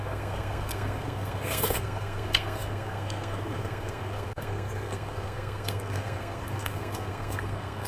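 Close-up eating sounds: fingers squishing rice and chicken curry on a steel plate, and chewing, heard as soft scattered clicks and wet smacks, with a brief louder burst about one and a half seconds in. A steady low hum runs underneath.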